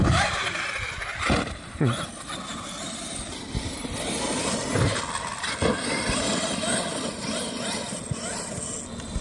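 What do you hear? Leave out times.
Traxxas X-Maxx electric RC monster truck driving on dry dirt, its motor whine rising and falling with the throttle over tyre scrabble.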